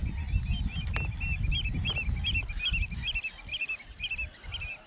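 A bird calling in a quick run of short, squeaky notes, about three or four a second, over a low rumble. There are two sharp clicks about a second apart near the start.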